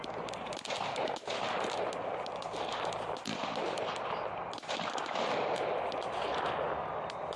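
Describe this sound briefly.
Aerial fireworks bursting in a dense, continuous run of bangs and crackle.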